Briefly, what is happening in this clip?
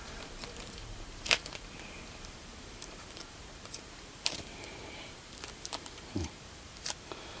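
Light handling noises as window-tint film and tools are worked by hand.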